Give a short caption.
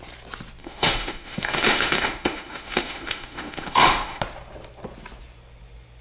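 Corrugated cardboard box being torn open by hand.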